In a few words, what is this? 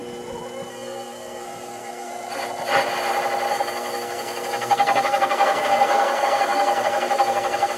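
metal lathe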